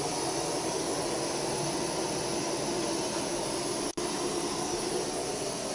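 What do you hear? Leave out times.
Portable gas-canister camping stove burner running under a cooking pot: a steady roaring hiss.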